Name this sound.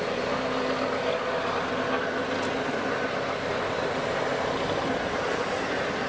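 diesel locomotive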